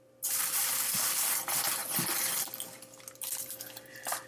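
Packaging rustling and crinkling as items are dug out of a shipping box: a dense stretch of crackling for about two seconds, then scattered crinkles and small clicks.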